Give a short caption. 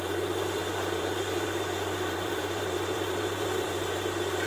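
Borewell drilling rig at work: a steady engine drone under dense grinding and rattling noise.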